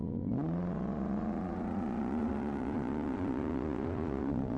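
Boss Hoss BHC-3's Chevrolet 6.2-litre V8 accelerating on the open road, heard from the rider's seat. The engine note jumps up about half a second in, climbs steadily for about four seconds, then drops back as the throttle eases or the bike shifts.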